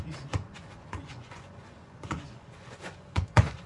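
Feet touching, stopping and tapping a football, with footsteps: a handful of short, sharp thumps at irregular spacing, the two loudest close together near the end.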